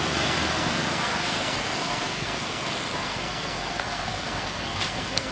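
Steady rushing outdoor noise, easing slightly, with two short sharp clicks near the end.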